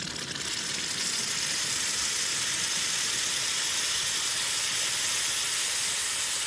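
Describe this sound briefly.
Hot, freshly cast aluminum ingot hissing and sizzling as it is quenched in a block of ice, with steam hissing steadily.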